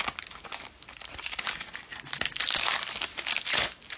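Crinkling and rustling of a trading-card booster pack's foil wrapper and the cards inside being handled, in irregular bursts, loudest near the end.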